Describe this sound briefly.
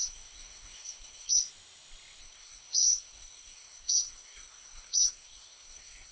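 A bird chirping repeatedly.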